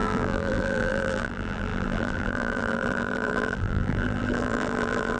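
Sherco 50cc two-stroke supermoto engine running at high revs while riding, with the revs dropping briefly twice, about a third of the way in and again past halfway, before picking up again.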